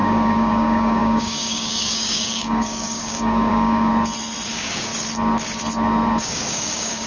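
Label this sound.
bench grinder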